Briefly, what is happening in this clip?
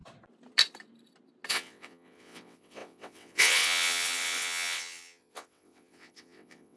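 Power saws cutting wood.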